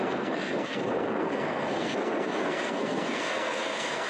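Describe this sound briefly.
Airbus A319 jet airliner on low final approach, gear down, passing close by.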